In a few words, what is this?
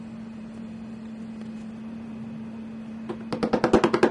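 metal tapping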